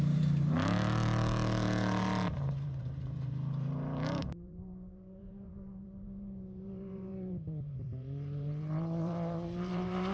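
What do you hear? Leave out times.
Off-road desert race vehicle's engine running loud and close, its revs rising and falling again and again as it passes.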